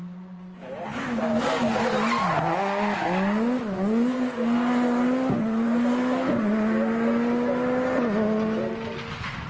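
Škoda Fabia S2000 rally car's four-cylinder engine revving hard through a sliding corner, starting about a second in. Its pitch climbs and then drops sharply several times as it shifts or lifts. Tyre and gravel noise sits over the engine in the first few seconds.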